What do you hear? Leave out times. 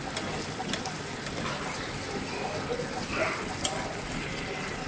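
Chicken in oily masala gravy sizzling and bubbling in a frying pan as it is fried down (bhuna), a steady hiss with a few light clicks.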